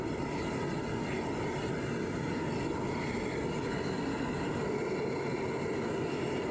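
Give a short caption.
Foundry furnace burner firing steadily at full heat, a loud, even rushing roar of flame and air with flame venting from the lid, during a burn-out firing.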